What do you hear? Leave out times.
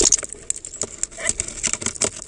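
Hawfinch rummaging and pecking in black sunflower seeds inside a plastic feeder: seeds rattling and clicking against each other and the plastic, in irregular bursts with short pauses.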